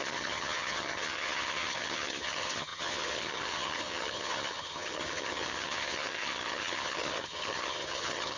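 Wide plastic snow pusher shovel scraping steadily along pavement as it pushes a load of snow, with the snow crunching.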